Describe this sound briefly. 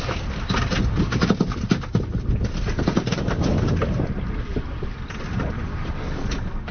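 Wind buffeting the action camera's microphone with a steady low rumble on a boat at sea, broken by many short knocks and clatters of handling on deck.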